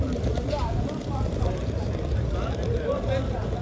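People talking on a city street, their words not clear enough to make out, over a steady low rumble.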